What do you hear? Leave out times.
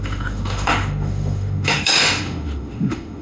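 Knife and fork clinking and scraping against a plate during a meal, with chewing between.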